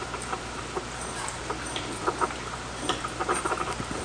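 Toy poodle puppy licking and nibbling the last cat food from a ceramic bowl: faint, irregular small clicks and licks of tongue and teeth against the bowl.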